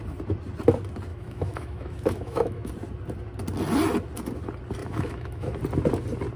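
Handling noise of a Louis Vuitton Speedy Bandoulière 25 handbag in Damier Ebène coated canvas being unfolded and shifted out of its fabric dust bag: scattered soft knocks, scrapes and rustles, with one longer scraping rustle about three and a half seconds in.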